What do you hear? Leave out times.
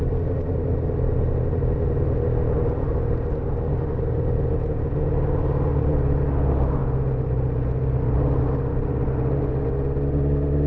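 1984 Suzuki GSX-R400's inline-four engine running steadily while the bike is ridden, its pitch rising and falling gently with the throttle, under a constant rush of wind and road noise.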